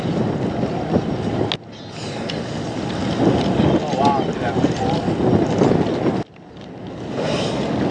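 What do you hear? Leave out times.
Wind buffeting the microphone and sea water sloshing aboard a whale-watching boat, with faint people's voices in the background. The sound jumps abruptly several times at edits, and in one stretch a steady low engine-like hum joins in.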